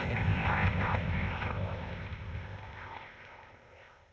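A PBY Catalina's twin Pratt & Whitney R-1830 radial engines running as it flies a low pass, a steady low propeller drone that fades out to nothing over the last few seconds.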